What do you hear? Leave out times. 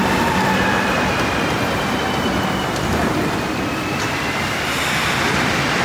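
Montreal Azur (MPM-10) rubber-tyred metro trains in the station.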